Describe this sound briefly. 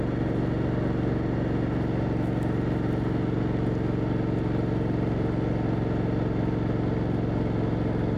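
Motorcycle engine running at a steady, unchanging pace in third gear while cruising at a low constant speed, with no revving or gear changes.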